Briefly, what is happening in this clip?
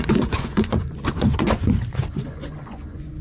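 A freshly landed flathead thrashing on a boat's carpeted deck, its body slapping and knocking against the floor and plastic tackle boxes in a string of irregular sharp knocks.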